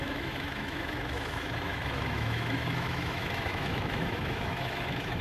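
Trial truck engine running as the truck crawls slowly through a muddy pit, a steady low drone that grows stronger about two seconds in.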